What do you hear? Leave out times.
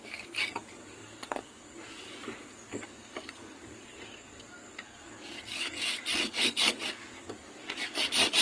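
Curved hand pruning saw cutting through the woody stem of an anting putri (Wrightia religiosa) plant in quick, even strokes.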